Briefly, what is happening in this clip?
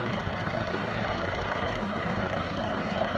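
International 125E crawler loader's engine idling steadily and smoothly, "like a kitten", after being started following a long spell sitting.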